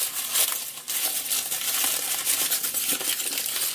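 Brown kraft packing paper being handled and crumpled, a dense crackling rustle of paper.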